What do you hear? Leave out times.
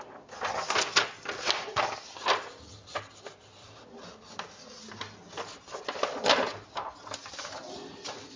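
Paper rustling and scraping as a printed question paper is handled and turned over a pad of answer sheets.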